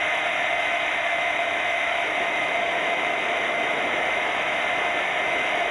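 Hurricane 550 electric RC helicopter heard from its own onboard camera: a steady whine from the motor and gears with the rush of the rotor blades, two fixed tones held over a loud hiss.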